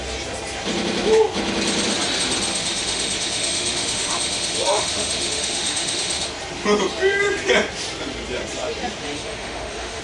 Ackerstraße, Mitte, Berlin, Deutschland - Ackerstraße, Berlin - LAN party in a youth centre
Ackerstraße, Berlin - LAN party in a youth centre. The teenagers play a game called 'Battlefield 1942'. Still open in 2006, the youth centre is closed by now.
[I used an MD recorder with binaural microphones Soundman OKM II AVPOP A3]
Deutschland, European Union, 6 February 2006